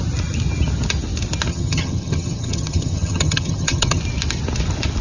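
Split logs of a newly lit wood fire crackling and popping in a stainless steel hot-tent wood stove as the fire catches: irregular sharp snaps, a few louder, over a low steady rumble.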